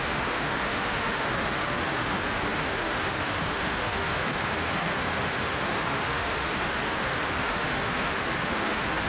Recorded on Zoom H4N. Listening to the three tears and the droplets on the Northeast side of the fountain's center.